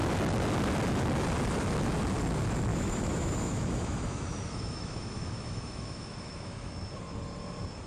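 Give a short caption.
2016 Yamaha R1's crossplane inline-four, fitted with a cheap aftermarket slip-on exhaust, accelerating hard.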